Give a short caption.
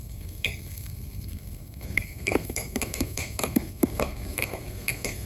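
Metal spoon clinking and tapping against a glass tumbler while it stirs and scoops milk foam.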